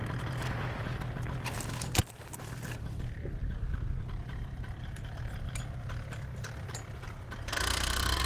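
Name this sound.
paramotor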